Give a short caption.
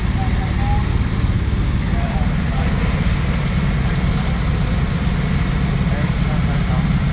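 Heavy-haulage tractor unit's big diesel engine idling with a steady low rumble.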